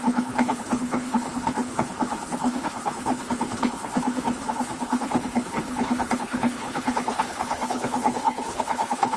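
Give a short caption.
Belt-driven flywheel-and-alternator rig and the electric water pump it powers, running steadily: a continuous hum with a fast, even rattle, over the hiss of water gushing from the pump's outlet.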